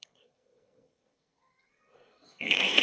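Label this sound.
noise burst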